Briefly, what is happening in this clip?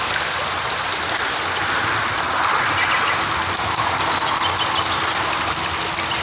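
Water splashing and running as a hooked barbel is played at the surface and drawn into a landing net in a strong river current.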